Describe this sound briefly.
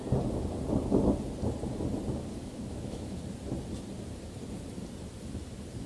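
Thunder rumbling over steady rain.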